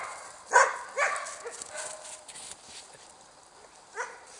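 Jämthunds (Swedish Elkhounds) barking: a few sharp barks in the first second and a half, then quieter, with one more bark near the end.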